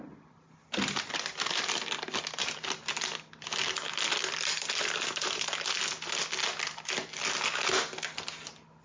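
A thin clear plastic bag crinkling and crackling as a plastic toy zebra is worked out of it, with a louder crackle near the end. A light knock comes just before it begins.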